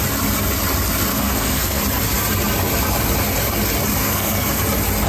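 Water running steadily from a wall-mounted bath spout into a birthing pool as it fills, with a steady low hum underneath.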